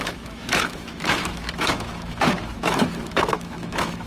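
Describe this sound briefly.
Footsteps on a woven bamboo footbridge.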